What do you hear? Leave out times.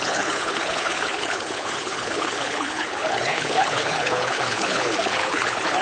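A stream of water running steadily, an even rushing and trickling.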